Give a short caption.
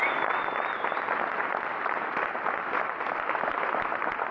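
Audience applauding: many people clapping together in a large hall.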